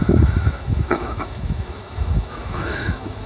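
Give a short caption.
A man coughing.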